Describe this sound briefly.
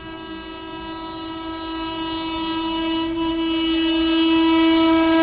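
Indian express train's horn held in one long blast as the train approaches at speed, growing steadily louder.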